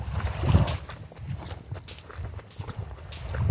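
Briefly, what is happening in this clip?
Footsteps on beach sand, a short crunch with each step, while walking along the water's edge.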